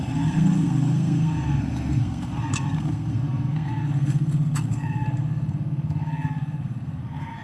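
A motor vehicle engine running steadily, fading a little near the end, with short high chirps repeating about once a second and a couple of sharp clicks.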